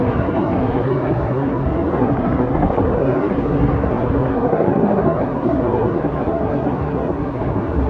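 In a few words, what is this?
engine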